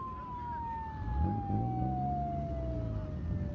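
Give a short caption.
A siren-like wail rises quickly.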